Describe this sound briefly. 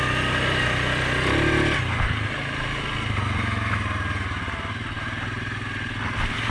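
Suzuki KingQuad 750 ATV's single-cylinder engine running as it rides a dirt trail, the revs rising and falling with the throttle. A few short knocks and rattles come from the machine going over bumps.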